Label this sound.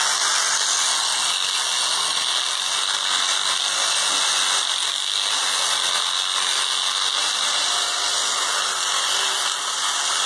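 electric toothbrush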